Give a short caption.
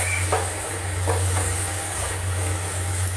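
Wooden spatula stirring and scraping mashed raw banana in a steel frying pan, with scattered knocks against the pan over a low steady hum.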